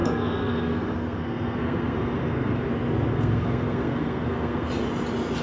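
Induction cooktop running with a steady whirring hum from its cooling fan, holding one steady low tone throughout.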